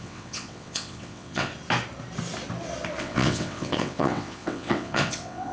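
Forks clinking and scraping against metal plates as two people eat fried momos: about nine sharp clicks at irregular intervals.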